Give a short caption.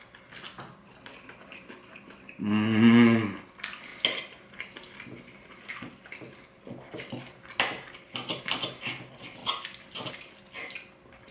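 Knife and fork clinking and scraping on a plate while cutting braised beef short rib, in scattered short clicks.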